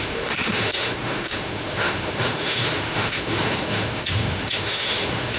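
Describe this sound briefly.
Two people chewing fish curry with rice and bamboo shoots, eaten by hand: a faint, irregular run of sharp mouth clicks and smacks.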